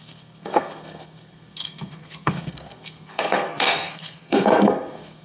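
Steel parts clinking and tapping as a freshly turned taper is handled and a bent-tail lathe dog is taken off its end and set down. It is a handful of separate sharp clinks, the loudest two about three and a half and four and a half seconds in, each with a brief metallic ring.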